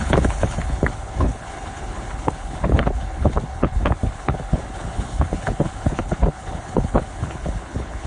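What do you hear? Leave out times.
Empty centerbeam flatcars of a passing freight train rolling by: a low rumble with many irregular metallic clicks and clanks from the steel wheels and cars, and wind buffeting the microphone.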